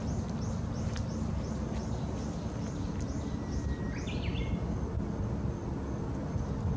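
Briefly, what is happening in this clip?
Outdoor ambience.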